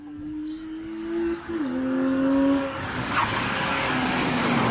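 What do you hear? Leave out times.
BMW E36 320i rally car's straight-six engine revving hard. Its pitch climbs through each gear and drops at every upshift, heard over three separate passes.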